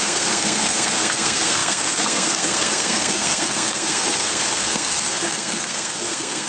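A steady rushing hiss, water-like, that fades in at the start and slowly fades out near the end.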